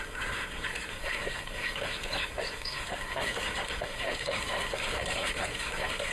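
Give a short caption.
Outdoor birds calling, opening with a quick series of short repeated calls.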